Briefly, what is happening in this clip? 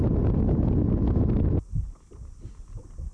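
Bass boat running across open water at speed: loud rushing wind on the microphone over the boat's engine and hull noise.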